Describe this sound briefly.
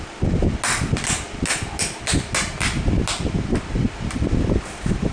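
Sharp clicks and snaps from a thin marble-pattern sheet being worked with a cutter knife.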